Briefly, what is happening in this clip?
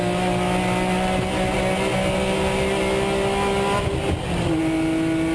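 BMW Z4 M Coupé race car's straight-six engine heard from inside the cabin, running hard under full acceleration. Its note climbs slowly through long pulls and drops sharply at three upshifts.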